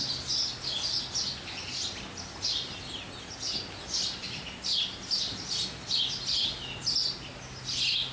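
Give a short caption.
Small birds chirping over and over in quick, irregular short calls, with a faint steady low hum underneath.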